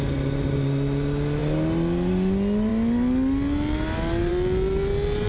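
Sport motorcycle engine under hard acceleration in first gear: the revs hold briefly, then climb steadily for about four seconds and start to drop right at the end as it shifts up.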